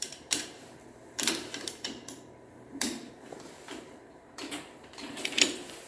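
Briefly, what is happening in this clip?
Short bursts of rapid metallic clicking from hand tools turning the lock nuts on a chain-drive garage door opener's tension bolt, while vise grips hold the chain. The nuts are adjusting the chain's tension.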